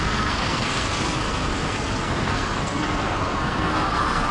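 Busy city-street traffic: a steady wash of cars, taxis and double-decker buses passing at a road junction, with a faint whine coming in near the end.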